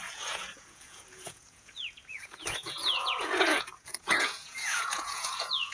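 Small birds chirping in quick, falling notes, repeated several times, over rustling and the flutter of a shot dove's wings.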